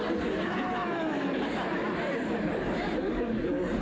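Several voices talking over one another in a steady stream of chatter.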